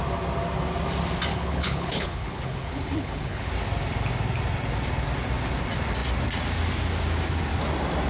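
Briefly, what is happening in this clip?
Steady low rumble of engines and road traffic.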